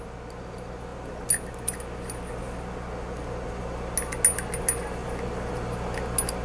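Small metallic clicks and clinks of an 8-32 screw and Allen wrench against the stepper motor mount as the screw is located in its hole, with a quick cluster of clinks about two-thirds of the way through. A steady low hum runs underneath.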